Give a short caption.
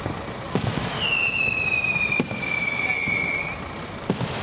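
Fireworks display: shells bang and crackle continuously.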